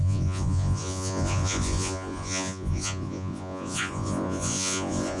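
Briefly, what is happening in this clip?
Metal spoon and fork clinking and scraping on a plate, with chewing and paper rustling, in scattered irregular clicks over a faint steady hum.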